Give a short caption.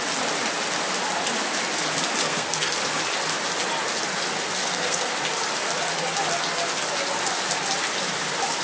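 Steady rain falling on wet concrete and puddles: an even hiss of drops, speckled with small individual splashes.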